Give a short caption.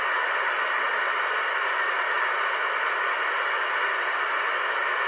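FM receiver static on the 2-metre amateur band: steady hiss with the squelch open on an empty channel between transmissions.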